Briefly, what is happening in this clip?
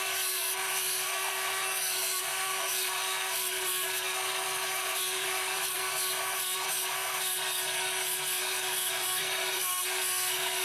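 Proxxon rotary tool running steadily, its thin abrasive cutoff wheel grinding a slot into a hardened steel die.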